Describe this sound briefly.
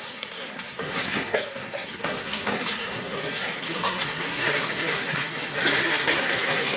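Engine hoist with a heavy lathe and steel cabinet slung from it, rolling on its steel casters across a concrete floor: a continuous rumble with scattered knocks and rattles.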